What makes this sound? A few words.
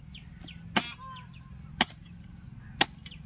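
hoe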